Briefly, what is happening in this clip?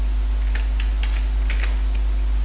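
A handful of scattered keystrokes on a computer keyboard, typing a short piece of code, over a steady low hum.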